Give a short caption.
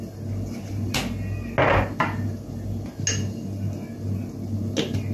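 A small spoon clinking against a ceramic bowl and a glass spice jar being handled: a few scattered clinks and taps.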